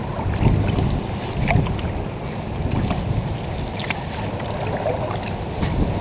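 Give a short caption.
Open canoe moving down a fast-flowing river: steady water rushing and lapping along the hull, with paddle splashes and scattered sharp knocks throughout.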